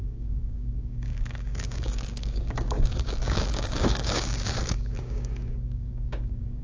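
Crumpled newsprint packing paper rustling and crinkling as it is handled, for about four seconds starting about a second in. A low steady hum runs underneath.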